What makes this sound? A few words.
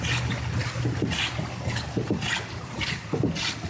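paddle boat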